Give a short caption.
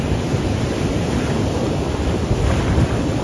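Ocean waves breaking and washing up on a beach, a continuous rush of surf that swells louder now and then, with wind buffeting the microphone.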